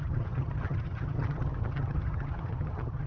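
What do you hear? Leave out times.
Steady, heavy wind buffeting on the microphone of a camera riding on a moving car, over the car's road noise.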